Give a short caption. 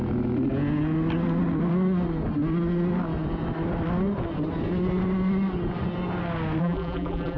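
2005 Suzuki RM125's two-stroke single-cylinder dirt bike engine under way on a trail, revving up and down as the throttle is worked, its pitch climbing and dropping several times.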